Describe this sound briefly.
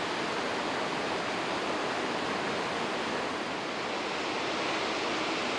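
A river running over shallow rocky rapids: a steady rush of water.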